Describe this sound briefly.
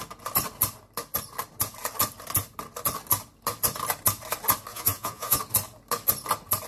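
Wind-up clockwork gymnast toy running, its figure flipping around a wire trapeze bar: a rapid, continuous clicking and rattling, like fast typing.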